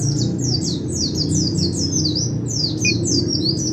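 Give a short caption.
A caged white-eye (pleci) singing in rapid, high chattering bursts.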